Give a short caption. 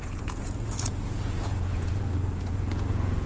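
Close-up crunching and chewing of crisp fried spring rolls eaten with fresh leaves.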